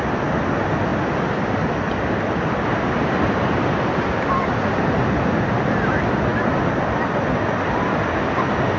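Steady wash of small sea waves in shallow water, with a few faint short chirps over it.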